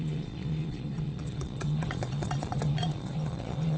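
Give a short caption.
Wire whisk beating pancake batter in a glass bowl, with quick light clinks of the wires against the glass.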